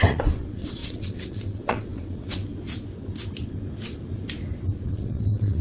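A handheld lighter being clicked over and over: about ten short, sharp clicks at uneven spacing over a few seconds.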